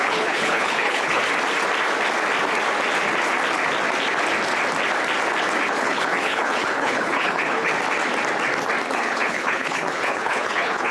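Audience applauding, loud and steady, easing off a little near the end.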